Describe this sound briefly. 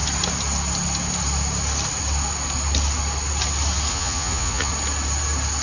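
Insects chirring in a steady high-pitched drone over a low rumble, with a few sharp clicks.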